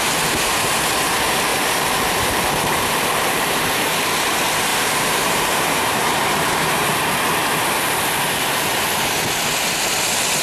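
Steady, loud rushing noise of a car driving on a rain-soaked highway: tyres hissing through water on the pavement along with the rain, heard from inside the car.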